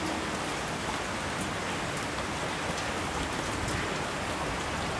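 Steady rain falling, an even hiss with scattered sharp drips now and then.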